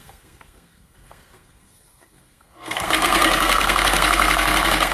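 Kenmore 158.1040 sewing machine stitching a straight seam. It is stopped for nearly three seconds, with only a few faint clicks, then runs at a steady rapid stitch rate for about two and a half seconds and stops near the end.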